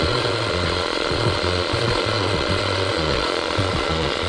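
Compact 12-volt portable tire inflator's small piston compressor running steadily, pumping air into a flat car tire toward its set 35 PSI.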